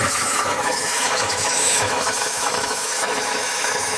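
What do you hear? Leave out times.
Pur Steam handheld steamer jetting steam through its angle nozzle in a steady hiss, melting the ice around a refrigerator's evaporator defrost drain.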